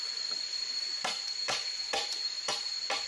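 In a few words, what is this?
machete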